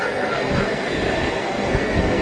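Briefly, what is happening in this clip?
Empty container flat wagons of a freight train rolling past on the line.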